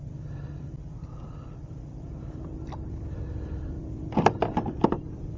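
A boat motor running steadily with a low hum. About four and a half seconds in there is a quick cluster of four or five sharp knocks.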